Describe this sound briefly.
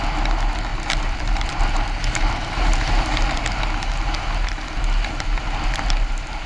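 Wind rumble and rain spattering on the microphone of a scooter riding through heavy rain, with wet-road hiss.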